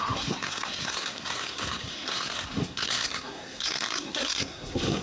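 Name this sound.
camera shutter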